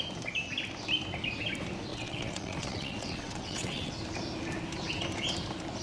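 Many small birds chirping at once in garden trees, short quick chirps overlapping throughout.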